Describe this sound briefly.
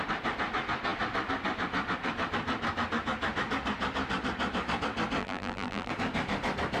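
OO gauge model steam train running on the layout's track.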